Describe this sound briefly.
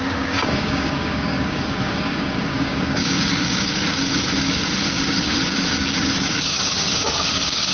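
Kitchen cooking sounds.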